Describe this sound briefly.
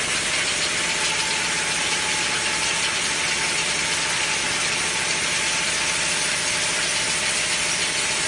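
A bottle-cap compression moulding machine and its cap line running: a loud, steady mechanical clatter and hum.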